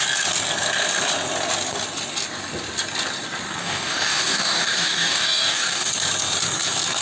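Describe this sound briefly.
Battery-powered plastic toy train, a model of the Kushiro Shitsugen Norokko-go, running on plastic track. A small motor whirs under a rapid clicking and rattling of wheels over the track joints.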